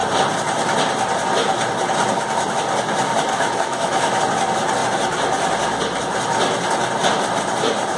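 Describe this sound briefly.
Pencil scratching on paper in short, repeated hatching strokes, over a steady mechanical hum.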